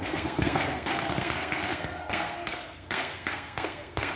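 Firecrackers going off in a rapid, irregular string of sharp cracks, several a second, over the voices of a crowd.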